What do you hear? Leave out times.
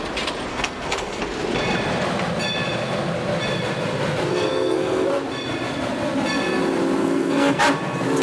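Steam train at close range: steam hissing and coaches rolling by, with long steam whistle blasts held as steady chords.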